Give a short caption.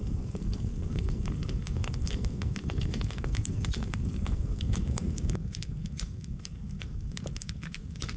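Wood campfire crackling and popping with many quick sharp snaps over a low steady rush.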